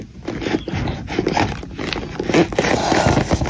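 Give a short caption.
A small screwdriver picking and scraping at the edge of a cardboard toy box, making irregular clicks, scratches and light tearing of the cardboard.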